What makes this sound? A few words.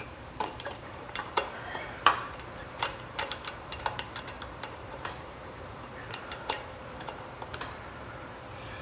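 wrench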